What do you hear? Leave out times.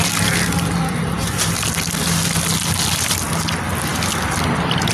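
Hands squeezing and breaking soft charcoal lumps in a tub of water: sloshing and splashing with gritty crumbling.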